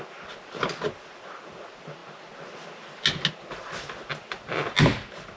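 A few scattered light clicks and taps of a bent metal pick working against the door latch inside a 1987 Porsche 944's passenger door, prodding at the release tab of a latch that is jammed shut. The sharpest click comes about five seconds in.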